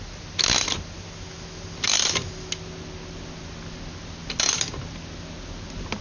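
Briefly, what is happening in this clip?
Ratchet wrench turning the centre bolt of a flywheel puller on a GY6 scooter engine.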